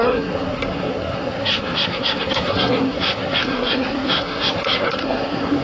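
Honeybees buzzing steadily around an open hive, while the bellows of a bee smoker is pumped in a quick run of short puffs, about three a second. The puffs start about two seconds in and stop about a second before the end.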